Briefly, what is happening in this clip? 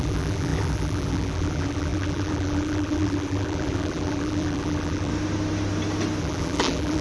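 L&T-Komatsu hydraulic excavator's diesel engine running steadily.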